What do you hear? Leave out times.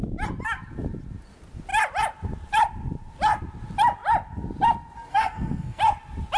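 Parson Russell terrier puppy barking.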